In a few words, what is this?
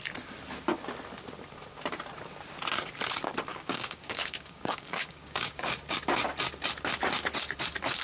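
fish scaling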